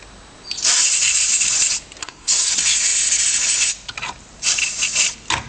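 Aerosol can of isopropyl alcohol spraying through its straw nozzle into the stuck brightness and contrast potentiometers of a TRS-80 Model III, to loosen them. Two long hissing bursts of a second or more each, then a few shorter spurts near the end.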